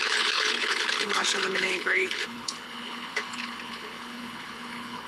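Ice cubes clinking and rattling against each other and a clear plastic cup of iced matcha as it is shaken. The rapid clicking lasts about two and a half seconds, then gives way to a few faint isolated clicks.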